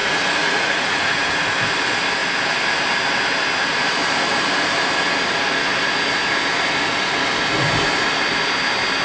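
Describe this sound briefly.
Electric heat gun running steadily, its fan blowing hot air with a faint high whine.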